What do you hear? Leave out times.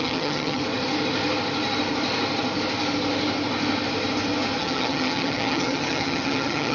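A stainless-steel leaf-drying oven cabinet running: a steady machine whir and hum.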